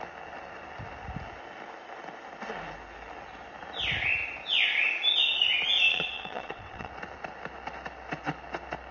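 Shortwave reception on a vintage National Panasonic RF-858D portable radio being tuned: steady static hiss, with four quick falling whistles about three and a half to five and a half seconds in and crackles of static later.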